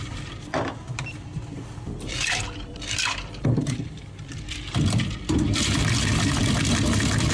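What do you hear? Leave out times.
Drink making at a café counter: scattered knocks, clicks and scrapes of plastic cups, a scoop and a shaker being handled and set down on the counter.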